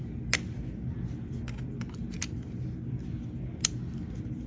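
Plastic clicks from a Chrysler/Dodge/Jeep smart key fob shell being pressed and snapped back together after a battery change. A sharp click comes about half a second in and another near the end, with lighter ticks between, over a steady low background hum.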